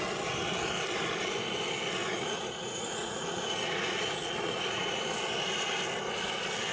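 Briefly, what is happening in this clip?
Handheld butane gas-cartridge torch burning with a steady rushing hiss as it singes a duck carcass.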